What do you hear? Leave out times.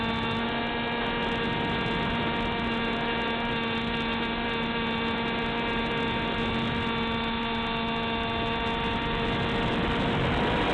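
Electric motor and propeller of a Beta 1400 model plane, recorded by its onboard camera: a steady whine of one pitch over rushing wind noise.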